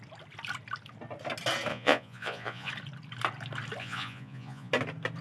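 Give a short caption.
Dishes being washed by hand in a basin of water: irregular splashing and sloshing with plates and utensils knocking together.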